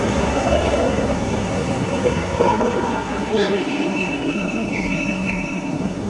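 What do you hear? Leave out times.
Kobe Municipal Subway 3000 series train braking into a station, its Hitachi GTO-VVVF inverter whining in several tones that fall steadily in pitch as it slows.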